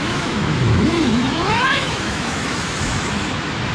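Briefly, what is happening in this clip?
Steady rushing of a mountain trout stream, an even noise with no rhythm.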